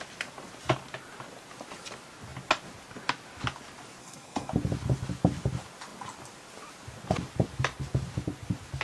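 Kittens scuffling and pouncing on a blanket: scattered light clicks and soft thumps, with bursts of rustling and thudding around the middle and again later on.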